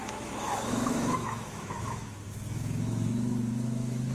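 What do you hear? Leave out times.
Audi quattro rally car's turbocharged five-cylinder engine accelerating hard.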